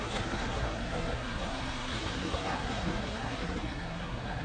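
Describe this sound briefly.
City street traffic with a heavy vehicle passing close by.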